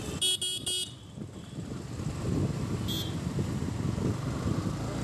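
Yamaha MT-15 motorcycle riding in city traffic: a steady low engine-and-wind rumble, with two quick horn beeps about half a second in and a third, shorter and higher beep about halfway through.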